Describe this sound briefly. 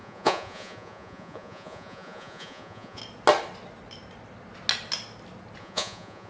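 Plates and bowls being handled and set down, with spoons clinking against them: a handful of separate sharp clinks and knocks.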